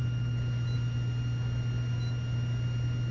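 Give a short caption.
Steady low hum with fainter high steady whine tones from the powered-up Pines i-Line CNC 038 tube bender. Four faint short beeps come from the touch-screen control panel as its keys are pressed.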